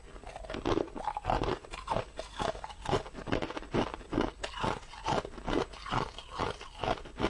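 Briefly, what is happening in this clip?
Close-miked crunching and chewing of hard ice: a rapid, irregular run of sharp crunches as a block of frozen ice is bitten and ground between the teeth.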